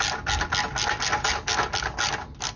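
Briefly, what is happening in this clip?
Socket ratchet clicking as bolts are turned on a Briggs & Stratton 5 hp engine's blower housing and cylinder head, with scattered clinks of tools and parts.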